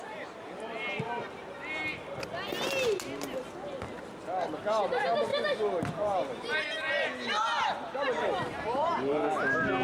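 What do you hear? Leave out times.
Young footballers and spectators shouting and calling out over each other during play, in high-pitched voices with no clear words.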